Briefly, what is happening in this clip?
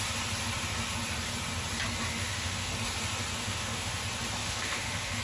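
Leafy greens in a hot wok over a wood fire, hissing and sizzling steadily, with a couple of faint ticks.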